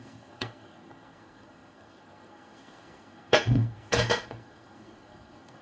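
Disc-detainer pick being worked in the keyway of a Master disc padlock: one sharp click about half a second in, then two short bursts of clicking and scraping with a low knock, around three and a half and four seconds in.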